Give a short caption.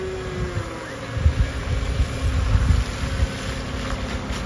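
Motor of a radio-controlled model runabout driving it across a pond, with water rushing off the hull.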